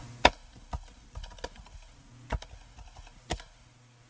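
A few faint, separate keystrokes on a computer keyboard, irregularly spaced about half a second to a second apart, as a short command is typed and entered.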